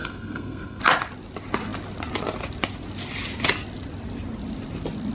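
Paper postcard envelope being opened and the postcards slid out: light paper ticks and rustles, with one sharp snap about a second in and a short rustle a little past halfway.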